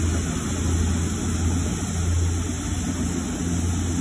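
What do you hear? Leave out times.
Qantas Airbus A380's Rolls-Royce Trent 900 jet engines running at taxi power close by, a loud steady rushing noise.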